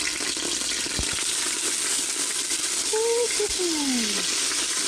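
Caramelized onions sizzling as they drop into the hot stainless inner pot of an Instant Pot, a steady frying hiss with a few light clicks. A brief tone that dips and glides down is heard about three seconds in.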